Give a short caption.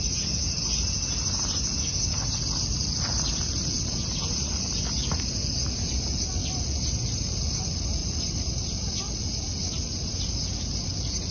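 A steady, high-pitched chorus of chirring insects, continuous throughout, over a low rumble.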